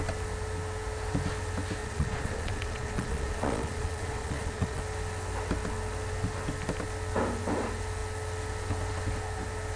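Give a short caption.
Scattered soft clicks of computer keyboard keys being typed at an irregular pace, over a steady low electrical hum with a faint steady tone above it.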